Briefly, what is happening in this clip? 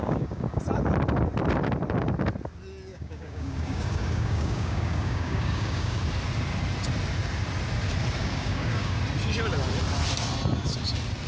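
Car interior while driving.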